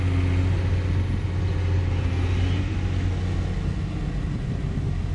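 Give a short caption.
Diesel engine of a JCB crawler excavator running steadily under load while it digs and swings soil into a dump truck: a low, constant drone whose note shifts briefly a few times as the arm works.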